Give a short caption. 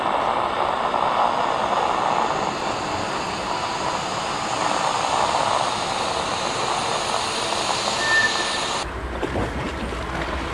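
Steel vertical-lift railroad bridge span being lowered.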